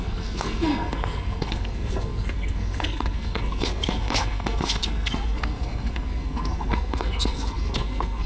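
Tennis rally on an outdoor hard court: sharp pops of the racket strings hitting the ball and the ball bouncing, starting with a serve and quickening in the middle, with sneaker footsteps, over a steady low hum.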